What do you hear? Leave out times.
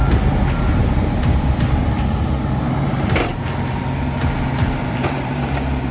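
John Deere 60G mini excavator's diesel engine running steadily while the machine travels.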